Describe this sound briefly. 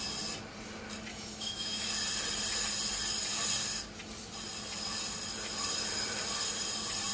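Electric pottery wheel running with a steady hum while a trimming tool scrapes a bone-dry clay pot spinning on it: a soft, continuous rasp that lets up briefly a few times.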